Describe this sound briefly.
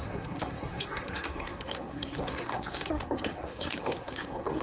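Thin yogurt and egg-white mixture pouring from a plastic container into a steel pot of broth, splashing and dripping, with many scattered light clicks and taps.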